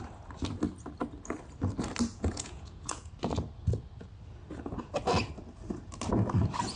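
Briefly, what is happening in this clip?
Plastic packaging (bubble wrap and clear wrap) crinkling and rustling as a boxed set is unwrapped by hand, in irregular bursts with short pauses and a few sharp knocks of cardboard and the box being handled.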